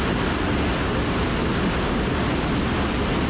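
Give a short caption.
A 60-inch Orbinox fixed cone valve discharging water at full flow during a flow test: a loud, steady rush of water and spray, heaviest in the low range.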